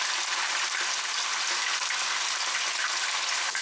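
Tuna chunks frying in a thin layer of hot olive oil over high heat: a steady sizzle with fine crackling pops.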